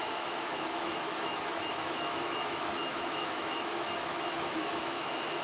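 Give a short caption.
Anycubic i3 Mega FDM 3D printer printing.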